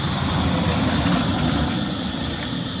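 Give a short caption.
Steady, high-pitched outdoor insect drone that holds the same pitch throughout.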